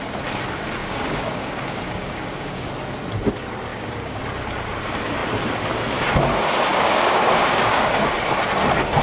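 Land Rover Discovery 3 driving over a muddy, rutted off-road track, heard from inside the cabin as a steady rumble of engine and tyres, with a couple of knocks as it rides over bumps. The rumble grows louder about halfway through.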